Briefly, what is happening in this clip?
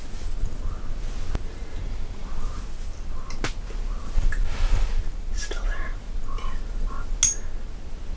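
Hushed, indistinct whispered talk over a steady low rumble.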